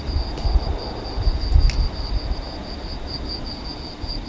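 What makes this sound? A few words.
owl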